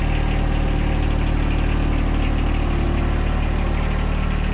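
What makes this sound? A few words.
tractor engine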